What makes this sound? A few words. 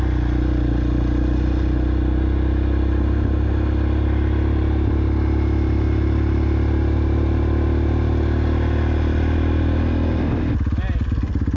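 motorcycle engine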